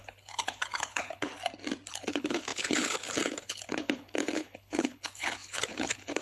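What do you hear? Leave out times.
Chunks of hard white ice being bitten and chewed close to the microphone: a dense run of irregular, crisp crunches that keeps going without a break.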